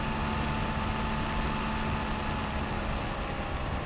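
Steady background hiss with a faint electrical hum; a low hum tone drops out shortly before the end.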